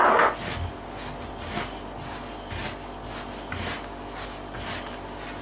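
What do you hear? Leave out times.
Gloved hand mixing dry flour in a wooden bowl.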